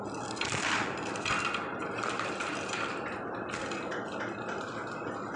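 Sharp metallic clicks and rattles from a wire budgie cage, loudest about half a second in, then a few lighter ticks over a steady faint hiss.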